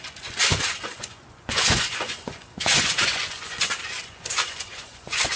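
Thumps of people landing on a trampoline mat, about once a second, with a jangling clatter from the springs; the loudest landing comes about one and a half seconds in.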